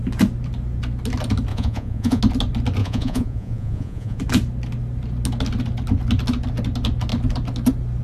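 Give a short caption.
Typing on a computer keyboard: irregular runs of key clicks with short pauses between words, and a few sharper, louder keystrokes, over a steady low hum.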